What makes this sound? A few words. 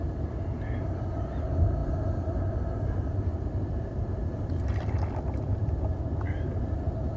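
ladle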